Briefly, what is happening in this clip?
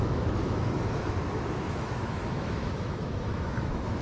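Surf washing onto a beach with wind on the microphone: a steady rushing noise that swells a little late on.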